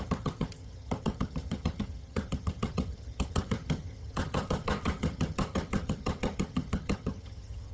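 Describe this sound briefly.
Rubber stamp being inked on a plastic-cased ink pad.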